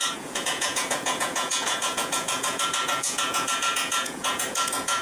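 Motor-driven sheet-metal rolling machine with chain and sprocket drive running as it curves a steel sheet, giving a rapid, even clicking with a thin whine at times.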